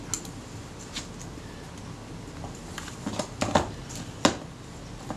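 Small handling noises of a metal camera body on a workbench: a scatter of light clicks and taps as fingers press the leatherette down and the camera is turned over on the mat, with a sharper click near the end.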